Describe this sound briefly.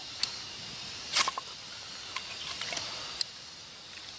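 Knife and dry sticks being worked.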